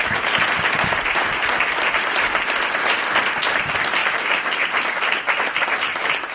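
A roomful of seated dinner guests applauding, a steady dense clapping that thins out near the end.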